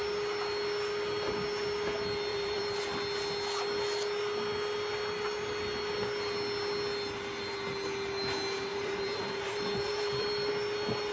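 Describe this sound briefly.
Wet/dry shop vacuum running with a steady whine as its hose nozzle sucks rust scum and water off the surface of an electrolysis tank.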